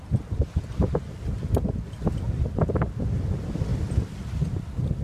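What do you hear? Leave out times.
Wind buffeting the microphone on a sailing yacht's deck: a steady low rumble.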